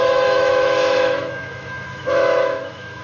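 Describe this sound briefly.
CSX freight locomotive air horn sounding a chord in long blasts.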